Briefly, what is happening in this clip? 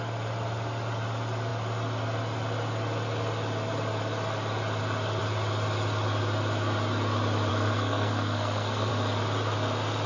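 Loaded Mitsubishi Fuso 220 PS dump truck's diesel engine pulling steadily up a steep grade. It is a low, steady drone that grows steadily louder as the truck comes closer.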